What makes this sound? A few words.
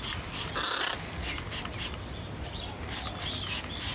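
parrot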